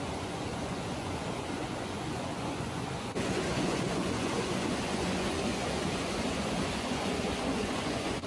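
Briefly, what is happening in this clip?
Warm spring water of a hot spring waterfall cascading over rock into natural pools.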